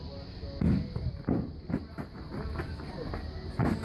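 Inflatable beach ball kicked on a grass lawn: two sharp thumps, the first about a second in and the second half a second later, then another knock near the end.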